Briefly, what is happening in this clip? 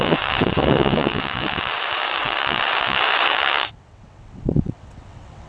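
Airband radio scanner opening squelch on a hissing transmission with no words heard.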